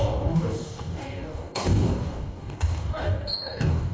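Badminton rally: sharp racket strikes on the shuttlecock about once a second, with thudding footsteps and brief shoe squeaks on a wooden gym floor, echoing in a large hall.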